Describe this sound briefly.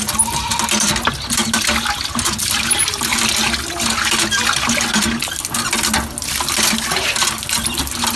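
Water splashing and pouring as boiled rice and its cooking water are tipped from a metal pot into a cloth strainer, with water running from a hand pump's spout into a metal bowl. Frequent sharp clinks and knocks of the metal pots run through it.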